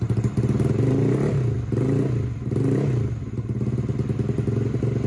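Bored-up Yamaha X-Ride scooter engine running through a TK Moto tri-oval aftermarket silencer: idling, then revved three times in quick succession from about half a second in, then dropping back to idle. The silencer keeps the engine's scream from coming straight out.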